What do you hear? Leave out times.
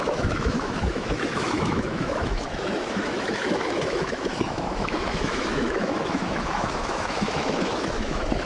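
Wind-driven waves splashing steadily at the water's edge, with wind rumbling on the microphone.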